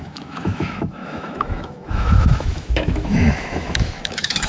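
Wind buffeting the microphone in low rumbling gusts, with scattered knocks and a quick run of clicks from fishing rods and reels being handled on a boat deck.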